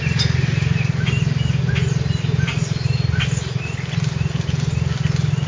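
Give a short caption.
Outdoor ambience: a steady low hum throughout, with short, scattered high chirps and ticks.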